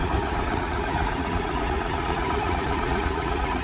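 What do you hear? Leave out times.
Mahindra 475 tractor's diesel engine running steadily, heard close up while it powers a mounted sprayer.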